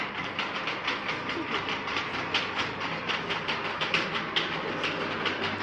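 Rapid, somewhat irregular clattering, several clacks a second, over a steady low hum.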